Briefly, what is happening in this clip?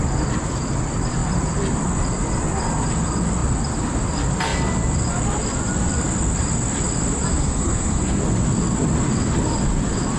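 Chorus of insects in late-summer woods: a steady high shrill with an evenly pulsing chirp below it, over a low rumble.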